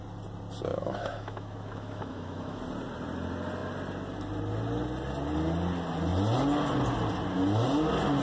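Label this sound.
car engine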